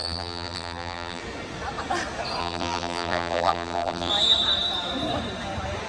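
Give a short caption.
Indoor volleyball rally.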